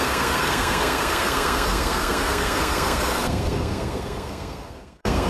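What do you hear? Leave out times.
Loud, steady aircraft turbine noise with a low rumble.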